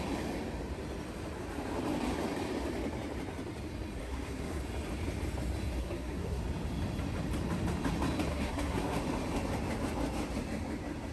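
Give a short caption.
Freight train of covered hopper and tank cars rolling past on steel wheels.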